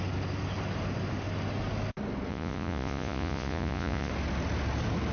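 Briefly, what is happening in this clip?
Heavy diesel trucks passing close by.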